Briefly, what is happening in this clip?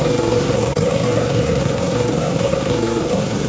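Ducati Panigale V4 R superbike's V4 engine idling steadily through an Akrapovic race exhaust.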